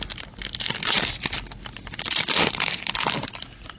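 Foil wrapper of a Yu-Gi-Oh booster pack crinkling and tearing as it is opened by hand, in two rustling bursts, about a second in and again from about two and a half seconds in.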